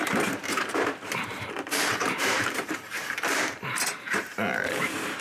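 Hands prying at the plastic control-panel trim of a Canon Pixma MG2520 printer's scanner housing: irregular plastic scrapes, creaks and clicks.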